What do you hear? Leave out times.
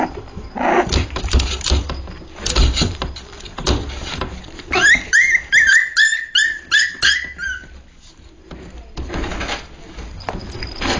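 Two Cavalier King Charles Spaniel puppies playing and tussling over toys on a rug: scuffling and a few sharp knocks.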